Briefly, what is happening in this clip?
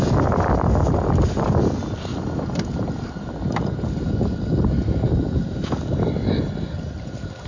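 Fishing boat moving across a lake under power.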